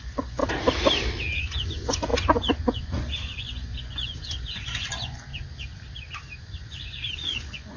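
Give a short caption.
Chickens clucking now and then, over a steady high chirping in the background.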